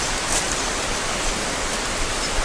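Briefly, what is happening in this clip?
Steady hiss of rainforest ambience with a few faint, soft footsteps on a leaf-litter track.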